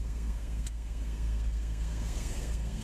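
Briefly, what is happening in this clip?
Engine and road rumble heard from inside the cabin of a moving vehicle, steady throughout.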